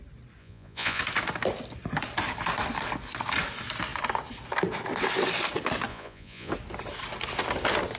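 Paper and clear plastic stamp sheets being handled and shuffled on a craft desk: rustling and crinkling with many small clicks and taps, starting about a second in.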